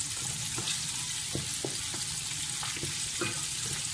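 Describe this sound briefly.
Flour cooking in oil in a stainless steel pot, a roux being browned for gravy, sizzling steadily while a spatula stirs it. Scattered light scrapes and taps of the spatula on the pot.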